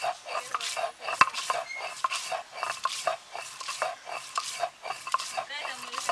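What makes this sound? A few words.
grinding stone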